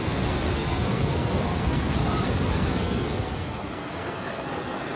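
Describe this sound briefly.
Steady rush of white water from a glacial mountain river pouring through a narrow rock canyon.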